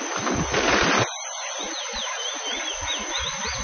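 Outdoor natural ambience: a steady high-pitched insect drone. There is a brief rush of noise about a second in, then a run of short rising-and-falling chirping calls.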